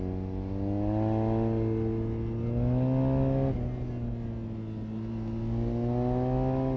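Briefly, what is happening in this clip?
BMW R nineT's 1170 cc air/oil-cooled boxer twin engine under way, its revs climbing and dropping back over and over, with a few sharp jumps in pitch.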